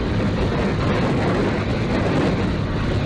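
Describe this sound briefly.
Steady wind rush on the microphone mixed with road and engine noise from a moving vehicle.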